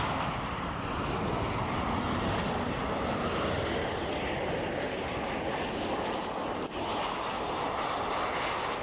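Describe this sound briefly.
Jet engines of a landing twin-jet airliner, a continuous roar as it flies in and rolls out.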